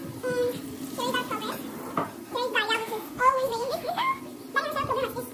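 People talking, with the words not made out, over faint steady kitchen background noise.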